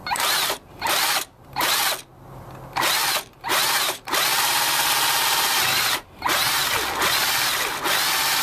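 Power drill with a half-inch spade bit boring through a plastic PVC pipe cap: five short bursts of the trigger, then two long steady runs of the motor with a brief stop between them about six seconds in.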